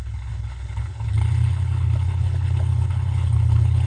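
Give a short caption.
Off-road vehicle engines idling and crawling at low speed, a steady low rumble.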